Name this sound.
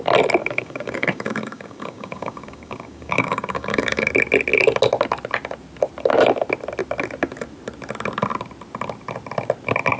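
metal rods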